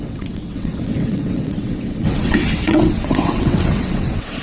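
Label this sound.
pouring water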